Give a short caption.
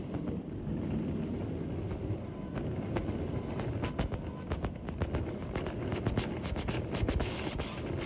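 Wheeled suitcases rolling over tiled and paved ground.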